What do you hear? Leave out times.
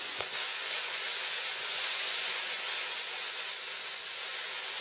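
Budget Chinese plasma cutter's arc hissing steadily as it burns through a thick stainless steel fitting.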